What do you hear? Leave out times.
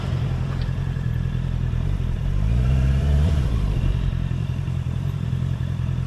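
Honda CBR650R's inline-four engine running under way.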